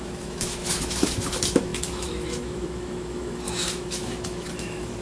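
English bulldog lunging and snapping at bubbles on a tile floor: a run of quick sharp clicks and snaps starting about half a second in, then another brief cluster near four seconds in.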